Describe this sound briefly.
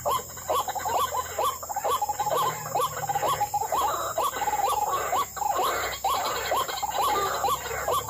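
White-breasted waterhen calls.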